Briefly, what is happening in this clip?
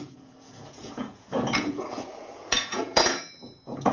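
Two long, loud hisses.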